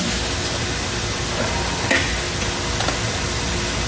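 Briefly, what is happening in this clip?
Industrial machinery running inside a caged cell: irregular clanks and knocks over a faint steady hum.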